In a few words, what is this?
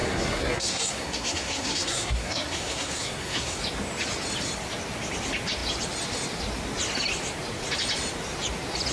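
bird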